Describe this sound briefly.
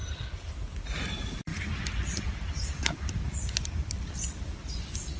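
Wood fire crackling under a spit-roasted whole chicken.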